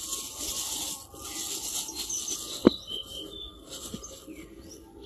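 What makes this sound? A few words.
rustling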